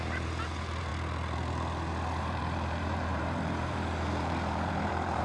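An engine idling steadily, a low, even hum that does not change.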